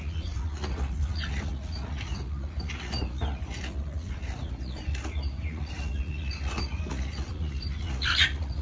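A calf feeding with its muzzle in a woven plastic feed sack, making faint scattered rustles and clicks over a low steady rumble. A short, brighter chirp-like sound comes about eight seconds in.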